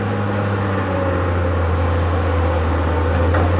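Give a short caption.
Diesel engines of tracked excavators and a bulldozer working rubbish in a cutting, running steadily with their pitch rising and falling as they take load.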